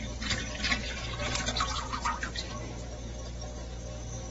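Gelatin finings poured from a glass into beer in a fermenter: faint trickling and small splashes that die away under three seconds in.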